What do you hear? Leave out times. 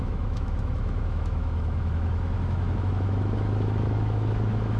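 Piston engine and propeller of a small single-engine light aircraft running steadily, heard from inside the cockpit during taxi.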